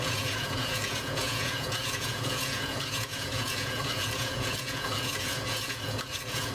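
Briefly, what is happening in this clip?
Coffee beans being stirred in a clay roasting pot: a steady, dense rattle and rustle of many small ticks that keeps on without a break.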